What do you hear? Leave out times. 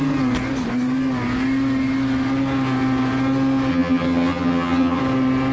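Turbocharged Lynx snowmobile engine held at high revs under load in deep powder, its pitch steady for most of the stretch.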